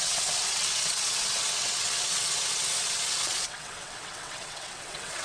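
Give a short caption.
Wet coriander-leaf and tamarind paste sizzling in a kadai of hot oil with whole garlic cloves and dried red chillies, stirred with a wooden spatula.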